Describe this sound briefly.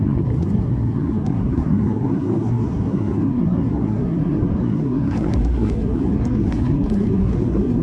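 Jet airliner on its landing rollout, heard from inside the cabin: a loud, steady rumble of the wheels on the runway and the engines.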